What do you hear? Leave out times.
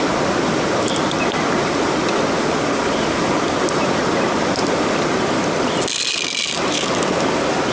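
Shallow river running steadily over rocks: a continuous rushing of water.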